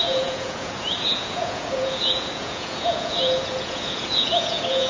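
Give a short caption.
Birds calling outdoors.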